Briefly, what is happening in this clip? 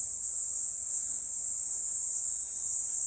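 Steady high-pitched chorus of insects, unbroken throughout.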